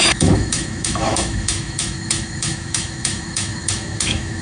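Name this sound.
clicking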